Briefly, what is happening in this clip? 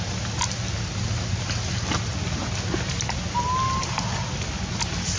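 Wet forest ambience after rain: scattered water drips and ticks over a steady low hum.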